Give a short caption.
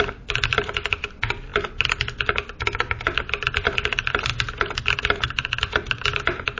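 Fast, continuous typing on an IDOBAO ID80 mechanical keyboard fitted with Novelkeys NK Cream linear switches lubed with Krytox 205g0 and PBT keycaps.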